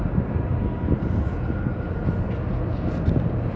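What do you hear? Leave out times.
Steady low rumble of outdoor harbour ambience.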